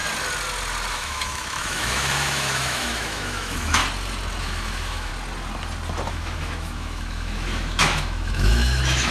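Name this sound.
dog, car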